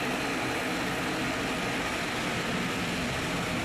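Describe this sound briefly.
Turboprop engines of a Dash 8-400 (Q400) airliner running as it taxis.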